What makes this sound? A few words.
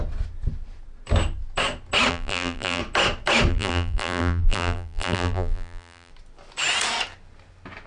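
cordless drill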